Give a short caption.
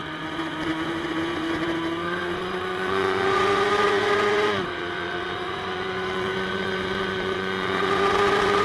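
Racing motorcycle engine heard onboard at full race pace, with a rush of wind. The revs climb as the bike accelerates.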